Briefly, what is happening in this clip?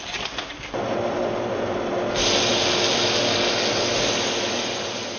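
A few light handling clicks.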